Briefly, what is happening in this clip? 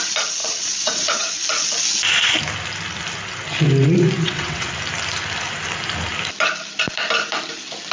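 Spatula clicking and scraping in a frying pan as fried brinjal pieces are lifted out of the oil.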